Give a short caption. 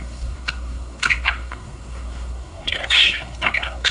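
Budgerigars chirping and chattering: quick runs of short, high calls that come and go.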